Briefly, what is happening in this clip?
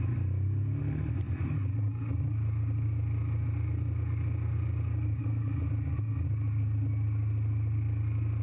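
Honda VTR1000 V-twin sport bike engine running at steady cruising revs, heard from the rider's seat.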